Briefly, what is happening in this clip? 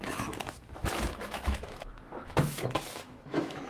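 A package of acoustic foam panels being handled and unpacked by hand: irregular thunks, knocks and crinkling of packaging.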